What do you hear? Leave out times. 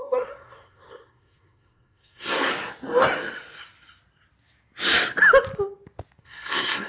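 A man crying hard.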